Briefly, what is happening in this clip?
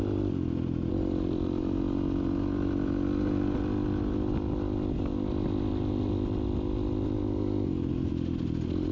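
2002 Honda XR200's single-cylinder four-stroke engine running under way on a dirt bike, steady and loud. Its pitch shifts a few times with throttle and gear changes.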